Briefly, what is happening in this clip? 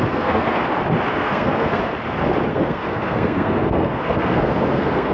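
Wind buffeting the action camera's microphone over the rush and splash of water along a Laser dinghy's hull as it sails fast and planes at around 7 to 10 knots. A steady, loud rushing that rises and falls a little with gusts and waves.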